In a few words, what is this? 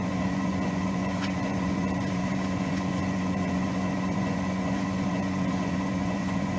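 hum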